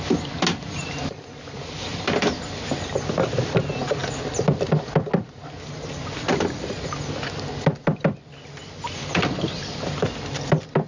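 Irregular sharp knocks and scrapes of wooden sticks against the inside of a plastic barrel steam wax melter as the melted-down old brood comb is worked, some strikes coming in quick clusters, over a steady background hiss.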